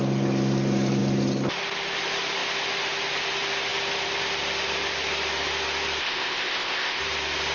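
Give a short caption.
A fishing boat's engine droning steadily, with scattered knocks and rattles on deck.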